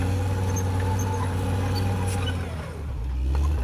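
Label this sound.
bulldozer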